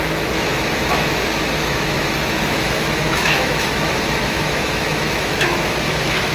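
Steady machine hum with a low drone, like a running industrial blower, with a few faint taps about a second and a half, three and a half and five and a half seconds in.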